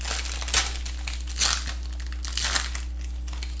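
Gold foil wrapper of a 2015 Black Gold football card pack crinkling and tearing as it is opened by hand, in irregular crackles with a few sharper rips.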